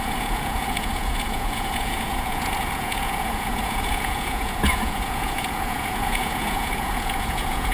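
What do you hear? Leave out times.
Bicycle rolling steadily along a packed gravel and dirt trail.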